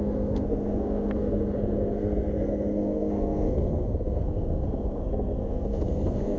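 A boat's electric trolling motor humming steadily over a low rumble, its tone shifting about two and a half seconds in.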